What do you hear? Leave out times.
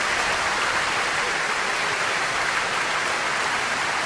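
Audience applauding.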